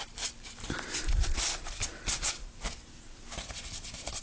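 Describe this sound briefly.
A stiff paintbrush scrubbing damp watercolor paper in quick short strokes to lift the paint, with a crumpled paper towel dabbing the paper.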